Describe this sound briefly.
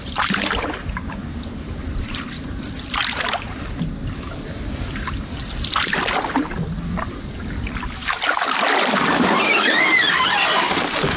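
Canoe paddled through water.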